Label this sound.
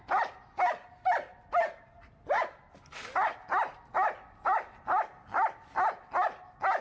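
dog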